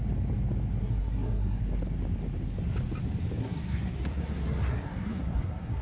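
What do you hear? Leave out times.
Volkswagen Kombi van's engine and road noise heard from inside the cab while driving.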